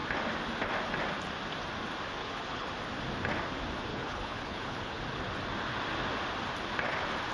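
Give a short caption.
Heavy rain pouring down steadily during a thunderstorm: an even, dense hiss of falling rain.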